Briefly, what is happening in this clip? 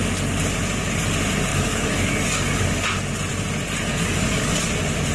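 ODB 650 trailer-mounted leaf vacuum running steadily, its engine and fan drone mixed with the rush of leaves being drawn up the intake hose and blown into the truck's box.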